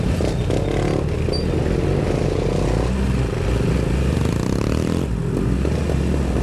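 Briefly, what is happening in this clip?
BMW S1000RR sport bike's inline-four engine running at a steady cruise, fitted with no exhaust end can, heard from on the bike with wind rush.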